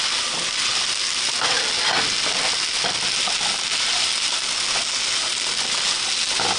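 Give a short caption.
Sliced onions sizzling as they brown in a nonstick frying pan. A plastic spoon stirring them scrapes and taps against the pan now and then.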